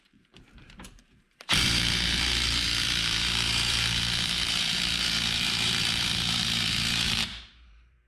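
DeWalt cordless impact wrench hammering steadily for about six seconds as it turns the bolt of a press tool, pulling the frozen rear wheel hub into a new hub bearing. A few light clicks come before it starts, and a short burst comes right at the end.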